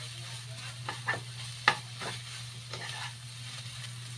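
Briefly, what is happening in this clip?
Sliced bitter gourd and egg sizzling in a granite-coated wok while a spatula stirs and scrapes it in quick strokes.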